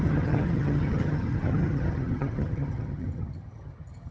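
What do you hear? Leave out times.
Keio Line commuter train running, heard from the front of the train: a loud, steady rumble of wheels on rail and running gear.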